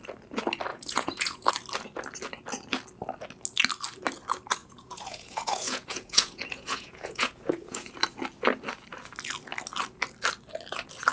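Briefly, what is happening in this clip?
Close-miked crunching and chewing of crispy fried sweet potato cheese sticks.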